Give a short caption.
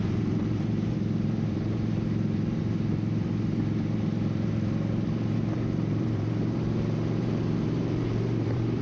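Motorcycle engine running steadily at cruising speed, heard from the bike itself with wind and road noise.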